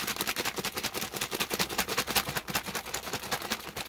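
Laminated MRE beverage pouch holding water and chocolate protein drink powder being shaken hard by hand to mix it: a fast, even rustling rhythm of about ten strokes a second that stops abruptly at the end.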